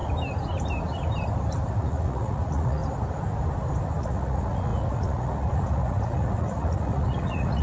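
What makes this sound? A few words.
jet airliner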